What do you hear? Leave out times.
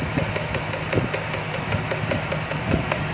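Paydirt being worked in a gold pan: small stones and grit clicking and scraping irregularly against the pan, over a steady low hum.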